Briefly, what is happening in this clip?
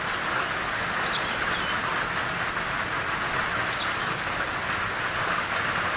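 Steady rain falling on tree leaves, an even hiss.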